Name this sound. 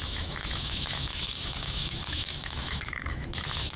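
gas hiss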